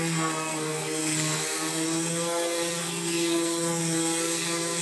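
Electric orbital sander with a dust-extraction hose running steadily on a stained maple cabinet door, its motor hum wavering slightly in pitch. It is taking the old finish down to bare wood so the paint will bond.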